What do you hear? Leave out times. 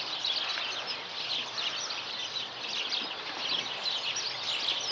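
Many small birds chirping and twittering steadily, with scattered soft knocks and rustles as a blue eared pheasant pecks and tugs at a glove in the snow.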